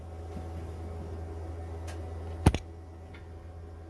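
Rotisserie spit motor running a chicken round inside a Beefer grill: a steady low hum, with one sharp click about two and a half seconds in.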